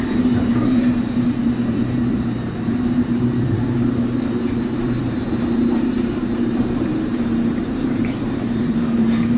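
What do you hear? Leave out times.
London Underground District line train running between stations, heard from on board.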